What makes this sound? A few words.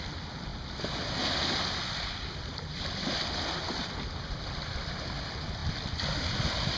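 waves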